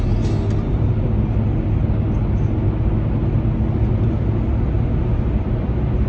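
Volvo XC90 V8 cruising steadily, its engine and tyre rumble heard from inside the cabin.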